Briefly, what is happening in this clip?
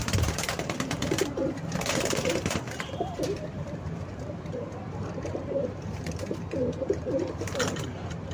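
Madrasi pigeons cooing, with low rising-and-falling coos.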